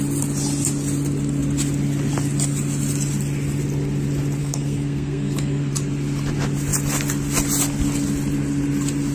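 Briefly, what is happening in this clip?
A steady low hum at two pitches that stays even throughout, with a few faint clicks scattered through it.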